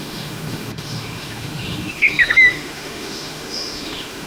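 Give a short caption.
Small birds chirping and twittering on and off.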